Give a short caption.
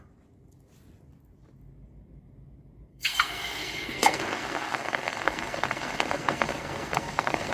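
A few sharp metal clinks.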